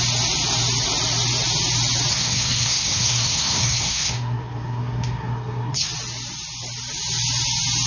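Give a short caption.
Air-fed gravity-feed paint spray gun hissing steadily as it sprays the van's interior panels.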